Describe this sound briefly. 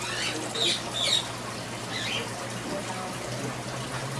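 Steady trickling and bubbling of aquarium water over a low hum.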